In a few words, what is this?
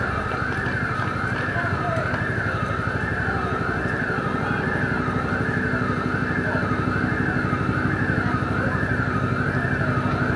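siren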